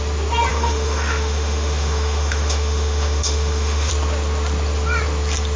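Eating sounds: a metal fork clicking a few times against a plate of noodles, over a steady low hum. A few faint short calls can be heard in the background.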